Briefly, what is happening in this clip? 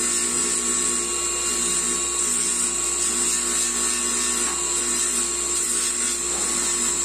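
Electric motor driving an abrasive polishing wheel on a tapered spindle, running with a steady whine while a steel part is held against it and ground, throwing sparks. This is the polishing of the steel before bluing.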